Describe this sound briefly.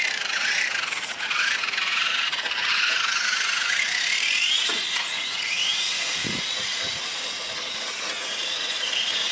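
Electric motor of a radio-controlled truck whining, its pitch rising and falling again and again as the throttle is worked, with a few light knocks along the way.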